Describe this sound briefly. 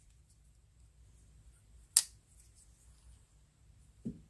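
Sencut button-lock flipper knife blade flipped out and closed.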